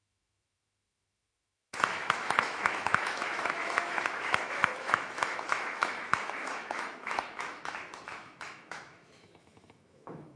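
Audience applauding. After two seconds of dead silence, the clapping starts suddenly and loudly, then thins out and dies away over several seconds, with one faint thump near the end.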